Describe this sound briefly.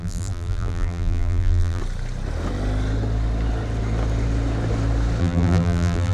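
A small boat's outboard motor running at a steady speed, with water and wind noise.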